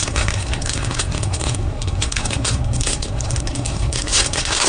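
Plastic packets of craft embellishments crinkling as they are handled, in irregular crackles that are loudest near the end.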